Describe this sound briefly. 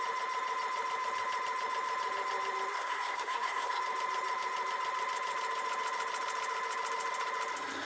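Workshop machine tools running in turn.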